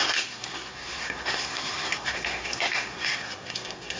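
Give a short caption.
A sheet of A4 printer paper being folded by hand on a tabletop: irregular rustling and sliding of the paper, broken by short, sharp crackles and scrapes as folds are made and creases pressed flat.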